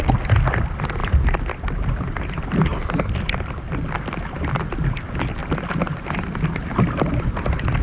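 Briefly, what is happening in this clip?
Heavy rain pattering on a lake surface and water sloshing against a camera held at the waterline, with a dense run of sharp drop hits and a low rumble throughout.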